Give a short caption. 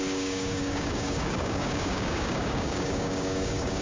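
A 70 hp outboard motor running hard and steady as the boat speeds along, with the rush of water and wind on the microphone.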